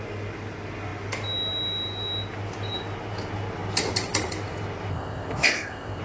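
Induction cooktop humming steadily as it heats a steel pot of tea, with a high beep for about a second early on. A spoon clinks several times against the steel pot as the tea is stirred, a quick run of clinks about halfway through and one more near the end.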